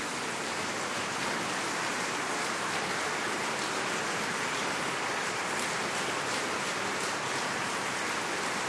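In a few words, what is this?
applause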